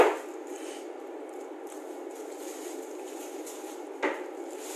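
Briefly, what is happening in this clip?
Shrimp and crab shells being peeled and cracked by hand, giving a few sharp cracks and clicks.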